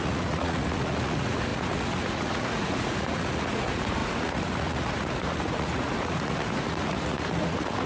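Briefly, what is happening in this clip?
Steady rain falling on wet paving, a constant hiss sprinkled with sharp ticks of individual drops.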